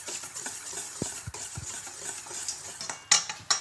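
A kitchen utensil stirring seasoned flour in a metal bowl, scraping through the flour and clinking against the bowl's sides, with a few sharper knocks near the end.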